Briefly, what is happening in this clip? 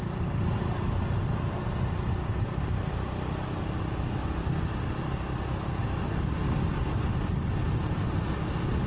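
Steady rumble of a moving motorbike: engine and road noise mixed with wind buffeting the microphone, holding level throughout.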